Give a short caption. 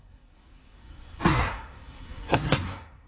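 CZ P10 pistol firing at an indoor range: about a dozen sharp shots at irregular intervals, each ringing briefly off the walls, with a rushing hiss between some of them.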